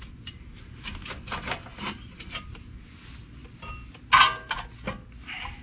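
Small metallic clicks and clinks as a front brake caliper is lifted off the rotor and set up out of the way, with one louder, ringing metal clank about four and a half seconds in.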